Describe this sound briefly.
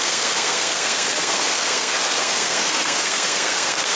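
Heavy rain falling in a steady, even hiss.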